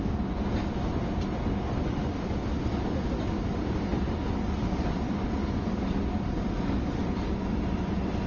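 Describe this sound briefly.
Osaka Metro 10 series subway train running.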